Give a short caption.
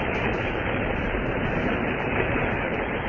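Steady, even hiss of static in the recording, with no words or other sounds over it.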